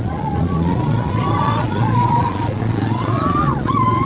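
Several women wailing and crying out in grief, their voices rising and falling over one another, over a steady rumble of street traffic.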